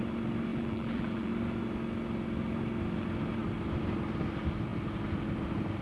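Triumph Scrambler 1200's parallel-twin engine running at a steady, unchanging pitch as the motorcycle cruises slowly, over a low rumble.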